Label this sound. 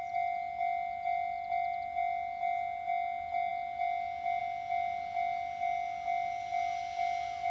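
level crossing bell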